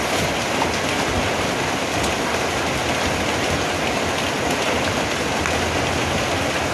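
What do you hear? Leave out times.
Steady rain falling, an even continuous hiss.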